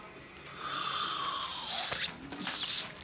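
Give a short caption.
Dental air-water syringe blowing air only, not water.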